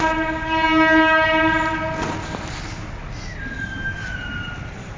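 A horn sounding one steady, unwavering note for about two and a half seconds, then stopping; a few faint, high, gently falling tones follow near the end.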